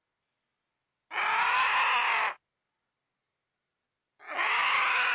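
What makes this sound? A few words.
birds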